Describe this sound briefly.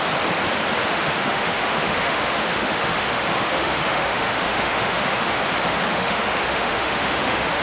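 Mountain stream flowing, a steady rush of water.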